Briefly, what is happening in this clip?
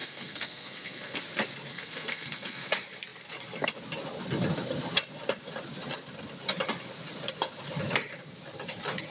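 Heavy rain mixed with hail: a steady hiss of downpour with many sharp clicks of hailstones striking hard surfaces.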